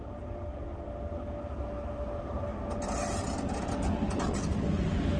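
South African Railways class 18E electric locomotive passing close by: a low rumble of wheels on the rails with a steady whine from its motors, growing louder as it draws level. A rush of hiss comes in about halfway through.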